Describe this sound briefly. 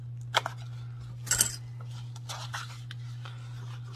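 Handling noise from unboxing: soft clicks and rustles as a small knife and its box are handled and the knife is set down on the packaging.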